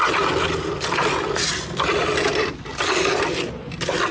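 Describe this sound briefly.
Hand-milking.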